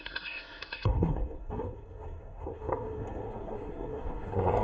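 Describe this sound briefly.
Drivetrain of a Miles electric truck with a homemade magnetic torque converter (magnet rotor, aluminium disc and planetary gearbox) running as the truck drives.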